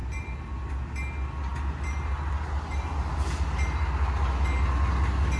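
Two GE B39-8E diesel-electric locomotives, each with a twelve-cylinder GE 7FDL engine, running under load as they move slowly across a grade crossing during switching. The deep engine drone grows louder as the units come closer. Over it a grade-crossing bell dings steadily at an even pace.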